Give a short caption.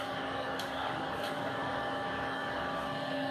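Steady whirring hum of a small electric fan motor, with a few light clicks from the phone being handled.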